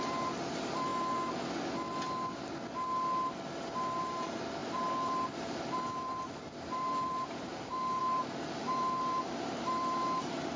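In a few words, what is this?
excavator backup alarm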